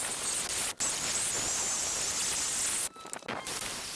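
Makita cordless drill spinning a wire brush against the rusty steel housing of an electric motor, a steady harsh hiss of bristles scouring off rust. It breaks off for a moment about a second in and for about half a second near three seconds.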